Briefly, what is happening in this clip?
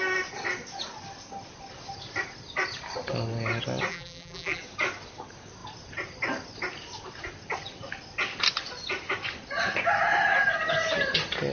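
Bird calls in the background.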